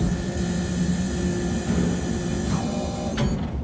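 Lift's sliding doors closing: a steady motor whine with a low hum, stopping abruptly about three and a half seconds in.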